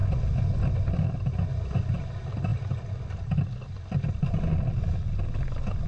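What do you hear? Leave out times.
Prindle 16 catamaran under sail: water rushing and splashing along the hulls, with wind buffeting the microphone as a low rumble.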